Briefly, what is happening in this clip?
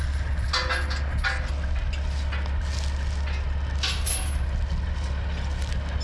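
Heavy truck engine idling with a steady low hum, with scattered metallic clanks and knocks from tie-down chains being handled on the lowboy trailer.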